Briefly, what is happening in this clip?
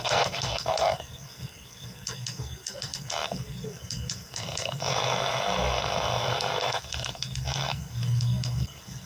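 A feature phone's FM radio being stepped through frequencies: faint, quick clicks as its keys are pressed, with patches of radio static hiss from its speaker that cut in and out between stations.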